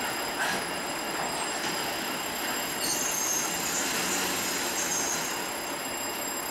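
ChME3T diesel shunting locomotive hauling a freight train past: steady engine and rolling noise, with a sharp knock just under half a second in and the wheels squealing on the rails for a couple of seconds around the middle.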